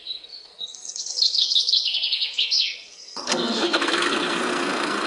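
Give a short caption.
Birds chirping and singing over and over.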